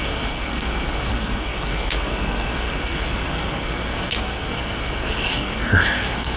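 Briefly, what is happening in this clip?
Light rustling of a paper strip being handled and folded by hand over a steady hiss.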